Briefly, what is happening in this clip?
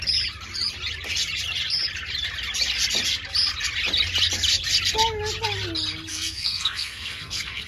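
A flock of budgerigars chattering and chirping continuously, many birds at once.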